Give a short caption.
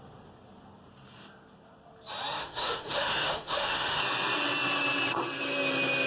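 Cordless drill-driver working into a plywood piece: a couple of knocks from handling the wood.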